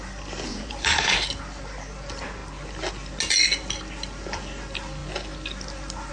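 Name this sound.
fork on plate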